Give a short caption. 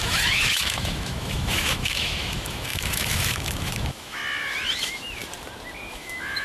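Wind buffeting the microphone, with rustling and clicks as a webbing hammock tree strap is wrapped around a tree trunk.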